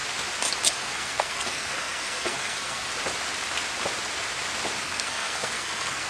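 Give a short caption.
Arum flower stalks being peeled by hand and trimmed on a boti blade, giving a few crisp snaps and clicks over a steady hiss.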